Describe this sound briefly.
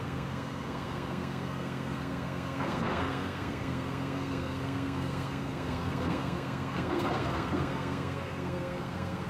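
Caterpillar hydraulic excavator's diesel engine running steadily as the machine works. Several sharp knocks and clanks cut across it.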